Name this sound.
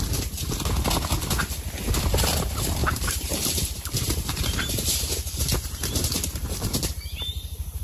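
chicken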